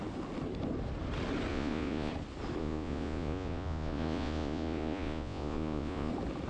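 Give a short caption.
Wind rushing over the microphone of a skier's camera on a downhill run, with skis scraping over firm, groomed snow.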